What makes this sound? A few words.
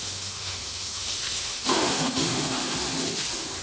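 hose spray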